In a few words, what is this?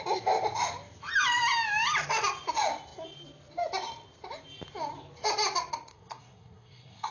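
child laughing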